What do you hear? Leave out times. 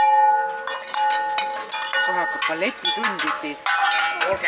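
Metal objects being struck to make a deliberate racket.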